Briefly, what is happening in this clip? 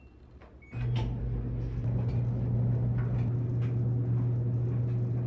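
LG front-load washer and dryer running: a short control-panel beep as the dial is set.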